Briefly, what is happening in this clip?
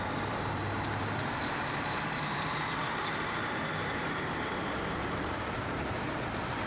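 Heavy diesel trucks driving slowly past at close range one after another, their engines running steadily.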